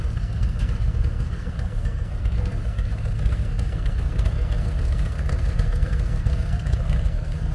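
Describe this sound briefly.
An engine idling steadily, a low, even hum with no change in speed.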